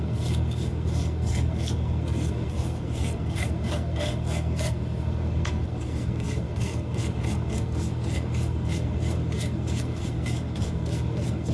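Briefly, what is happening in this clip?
A brush's bristles rubbing over a maple burl vase as a glossy finish is brushed on, in many short strokes in quick succession, over a steady low hum.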